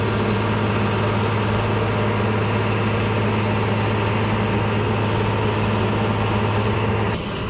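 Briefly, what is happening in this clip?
Steady low hum of a river launch's engine, heard from aboard the moving boat.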